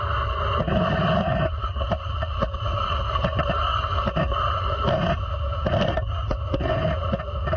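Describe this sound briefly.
A sled hockey sled gliding on the ice, heard from a camera mounted on the sled itself: a loud, steady rumble and scrape of the runners on the ice.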